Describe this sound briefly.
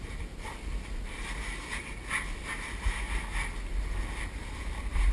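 Clothing, gear and the camera scraping and brushing against sandstone walls in a tight slot canyon squeeze, as short scratchy rubs over a low rumble of handling noise on the microphone.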